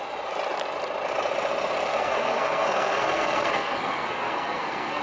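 Valtra 8550 tractor's six-cylinder turbo diesel running hard as the tractor approaches, blowing black smoke under heavy throttle; it grows louder until about three and a half seconds in, then eases a little.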